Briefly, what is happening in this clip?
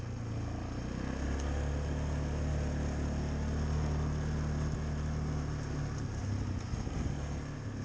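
Yamaha ATV's single-cylinder engine running hard along a trail, its note rising and falling several times as the throttle is opened and eased.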